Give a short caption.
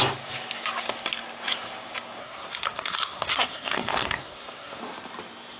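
Handling of a DSLR camera and a plastic Cactus wireless flash trigger on a desk: scattered clicks, knocks and rubbing, with a quick run of even clicks early on and louder knocks in bunches.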